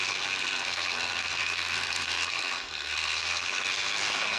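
Steam donkey engine running as it hauls a log up on its cable line, with a steady hiss and a low hum that comes in about a second in and stops just under four seconds in; a logging truck's engine idles alongside.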